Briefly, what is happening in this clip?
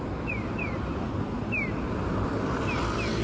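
Road traffic on a wide city street: buses and cars passing close by in several swells.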